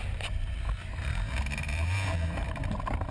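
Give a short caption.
Four-wheeler (ATV) engine running and revving as it is ridden over a bumpy dirt trail, heard up close from a camera mounted on the quad's handlebars, with the pitch and level shifting with the throttle.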